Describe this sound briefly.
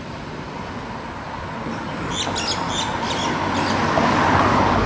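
Street traffic.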